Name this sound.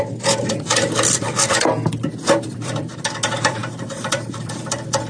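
hand tools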